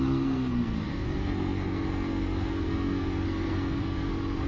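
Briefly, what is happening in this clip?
Brixton motorcycle's engine running under way, its pitch rising and falling with the throttle.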